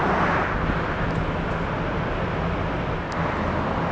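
Steady outdoor city background noise: a continuous low roar with a faint low hum, a little louder at the start.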